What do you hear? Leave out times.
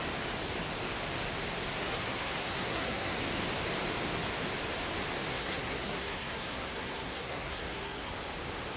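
Ocean surf breaking and washing over the shallows.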